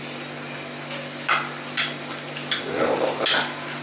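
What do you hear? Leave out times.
Plastic spoon clicking and scraping against a plate of food, about nine short sharp clicks at an uneven pace.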